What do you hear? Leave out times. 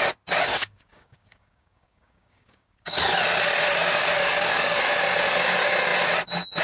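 Cordless drill boring into a wooden board with a 2-inch Forstner bit.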